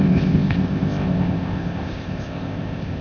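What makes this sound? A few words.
motor vehicle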